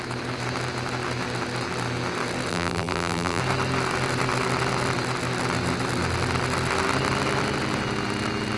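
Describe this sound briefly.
Multirotor's electric motors and propellers, recorded from the craft itself, whining steadily on several tones.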